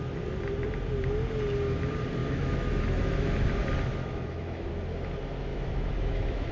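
Riding a Bird electric scooter: steady low rumble of wind and road noise on the action camera's microphone, with a wavering whine for a couple of seconds near the start.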